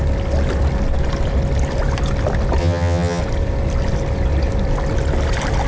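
Wind buffeting the microphone over water washing against jetty rocks, with a faint steady hum until near the end.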